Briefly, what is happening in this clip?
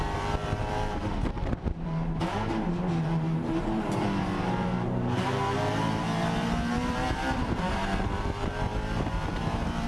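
2013 Honda Civic Si HPD touring car's four-cylinder engine, heard from inside its cabin at race pace, revving hard: the pitch climbs through each gear and drops back at shifts and braking, over a steady rush of road noise.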